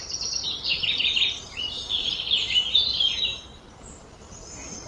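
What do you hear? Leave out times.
A bird singing.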